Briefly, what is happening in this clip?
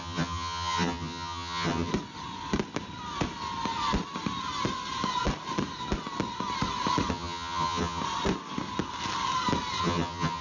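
Aerial fireworks going off overhead: a long run of sharp bangs and pops.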